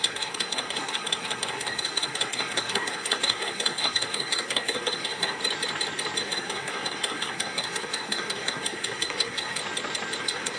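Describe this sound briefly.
Knee mill spindle turning a boring head with a carbide single-point tool, taking a light first boring cut in a cement mixer's yoke journal: the tool only just touches the bore, giving a fast, even ticking over the mill's running hum.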